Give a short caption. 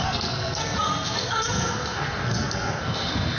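Basketball game sounds in a gym: a ball bouncing on the court in repeated short thumps, under scattered voices of players and people on the sidelines, with the echo of a large hall.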